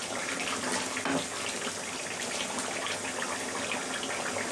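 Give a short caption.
Beef bhuna bubbling and sizzling in its oil in a nonstick wok while a wooden spatula stirs it, with soft scrapes and a few sharp knocks of the spatula against the pan.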